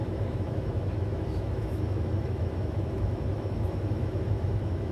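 Steady low rumble of air and engine noise inside the flight deck of a Bombardier Challenger 350 business jet on approach.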